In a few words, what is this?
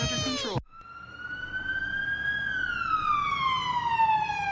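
siren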